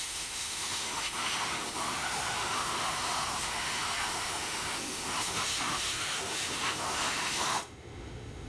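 Steam cleaner wand blasting a jet of steam over a car engine: a loud, steady hiss that cuts off suddenly near the end.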